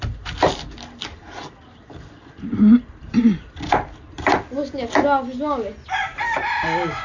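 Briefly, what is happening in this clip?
Knife cutting an onion on a wooden cutting board, sharp taps of the blade on the board, while chickens cluck and a rooster crows.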